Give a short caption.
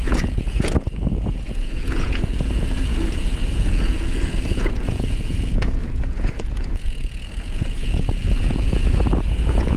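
Mountain bike ridden along a dirt singletrack, heard from a chest-mounted camera: steady wind rumble on the microphone and tyre noise on the dirt, with frequent clatter and knocks from the bike over bumps.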